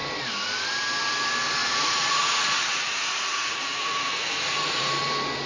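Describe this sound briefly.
Numatic Hetty Quick cordless stick vacuum running on boost with its brush-roll floor head pushed back and forth over carpet: a loud steady motor whine over rushing suction.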